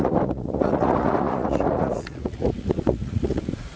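Wind buffeting the camera microphone, heaviest for the first two seconds, then easing into a scatter of soft knocks and rustles.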